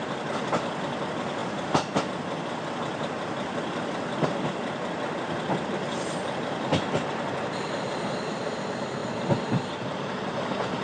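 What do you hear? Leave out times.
KiHa 40 diesel railcar running on jointed track, heard through an open window: a steady rumble of wheels and engine.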